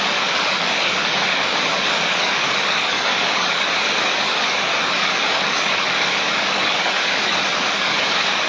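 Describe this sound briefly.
Rain falling steadily: an even, unbroken hiss of water with no separate drops or breaks standing out.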